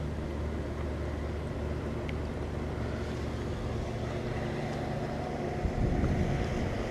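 Motorboat engine running with a steady low drone as the boat passes on the water. Wind buffets the microphone near the end.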